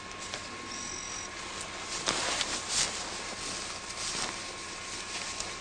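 Footsteps and clothing brushing through shrubs and spruce branches, a few louder swishes over a steady hiss. A brief high, steady whistle-like tone sounds about half a second in.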